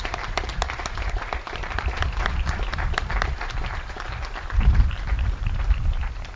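Audience applauding, a dense run of hand claps, with a low rumble swelling about four and a half seconds in.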